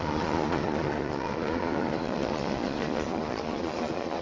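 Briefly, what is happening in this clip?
Freight train passing close by at speed: a steady rumble and rattle of the cars, with the steel wheels clicking repeatedly over the rail joints.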